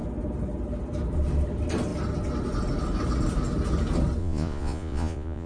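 ThyssenKrupp-modernized hydraulic elevator at its stop, a steady low rumble running throughout. The car doors slide open, with a steady hum from the door operator starting about one and a half seconds in and lasting a couple of seconds.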